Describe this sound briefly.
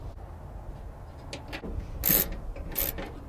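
Metal clicks and clunks from the fresh-air vent door of a 1967–72 Chevy/GMC truck kick panel, its spring-loaded door and control rod worked by hand. About a dozen separate sharp knocks.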